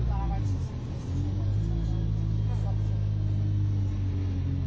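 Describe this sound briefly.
MAN 18.240 bus's diesel engine heard from inside the saloon while driving.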